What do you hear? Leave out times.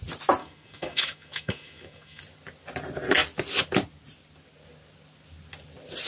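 Handling sounds from nail stamping on a steel stamping plate: scattered clicks and short scrapes of the polish scraper and clear stamper against the plate.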